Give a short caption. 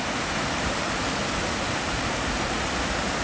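Shallow stream rushing over rocks in small rapids: a steady, unbroken rush of water.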